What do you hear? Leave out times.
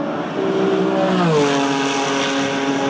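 1997 Benetton Formula One car's V10 engine running at high, steady revs.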